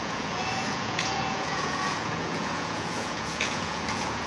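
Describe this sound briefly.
Steady background hum and hiss with a few scattered light clicks and taps.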